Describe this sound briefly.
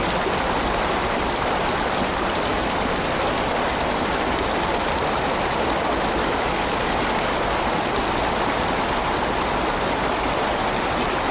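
Small woodland brook running over a low drop: a steady rush of water.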